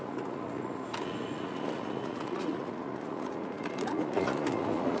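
Interior noise aboard a JR Kyushu 103 series 1500-subseries electric train car: a steady rumble with scattered sharp clicks and rattles.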